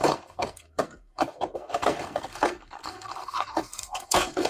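Clear plastic packaging crinkling and crackling under the hands: a stiff blister tray and a thin plastic accessory bag being handled, with a sharp crack a little past four seconds in.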